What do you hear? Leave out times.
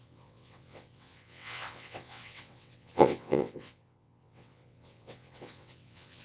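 Potting soil poured and shaken from a plastic basin into a plastic plant pot, a soft rustling hiss.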